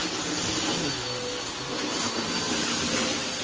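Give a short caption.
Upright vacuum cleaner running steadily over a shaggy rug, picking up confetti and glitter debris with scattered crunches and clicks. Under its steady motor note, a lower hum wavers up and down as the head is pushed back and forth.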